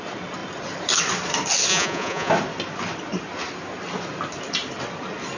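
Sounds of pani puri being eaten: a few short wet, crunchy bursts as the crisp puris are dipped in a steel bowl of spiced water and bitten, with quiet gaps between them.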